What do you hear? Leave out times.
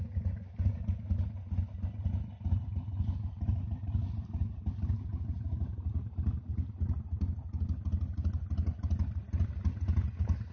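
Harley-Davidson Sportster 1200 Seventy-Two's air-cooled V-twin with a Screamin' Eagle kit, idling.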